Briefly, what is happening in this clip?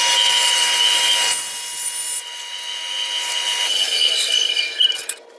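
Bandsaw running with a steady high whine as its blade cuts curves in a white-faced board. The cutting noise rises and falls as the board is fed, with brief breaks where the sound drops out.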